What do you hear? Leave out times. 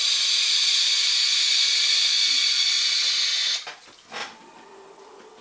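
Steady hiss of a long vape drag on a FreeMax Starre Pro sub-ohm tank.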